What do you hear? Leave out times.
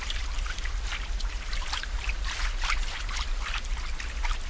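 Water trickling and bubbling, an irregular run of small splashy gurgles over a steady low hum.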